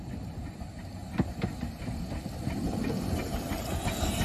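A 15-inch-gauge steam locomotive coming slowly up alongside, its steam hissing and growing louder. There are two sharp knocks about one and a half seconds in, then light regular clicks of the wheels over the rail joints.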